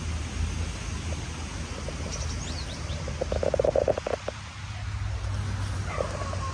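Outdoor ambience: a few faint high bird chirps about two seconds in, then a short rattling animal call about three and a half seconds in, the loudest sound, with a weaker call near the end, over a steady low rumble.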